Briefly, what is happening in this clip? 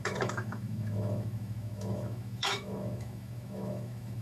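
Plastic paint cups and tools being handled on a cluttered painting table: scattered light clicks and knocks with some scraping.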